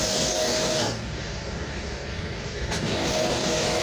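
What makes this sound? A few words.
pressure washer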